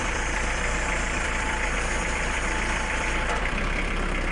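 Kubota MX4700 tractor's four-cylinder diesel engine running steadily while the grapple is opened through the third-function hydraulic valve. About three and a half seconds in, a high hiss stops and the engine note shifts slightly lower.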